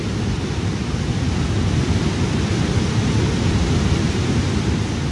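Steady rush of a heavy torrent of water, an even hiss with no tones in it, beginning to fade near the end.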